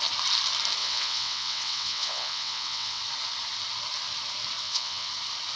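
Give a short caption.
Potato-chickpea fritter batter frying in hot oil in a pan.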